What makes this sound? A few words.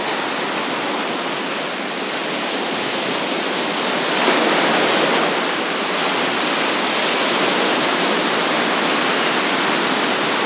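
ocean surf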